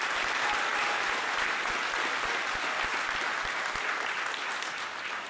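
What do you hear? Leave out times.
Audience applauding, many hands clapping at once.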